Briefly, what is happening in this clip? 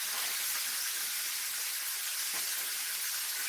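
Chicken legs sizzling in hot oil in a frying pan, a steady hiss as they are lightly browned.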